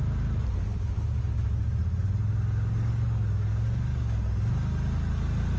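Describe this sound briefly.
CFMOTO ZForce 950 side-by-side's V-twin engine running while driving, its pitch rising and falling again and again as the throttle opens and eases off.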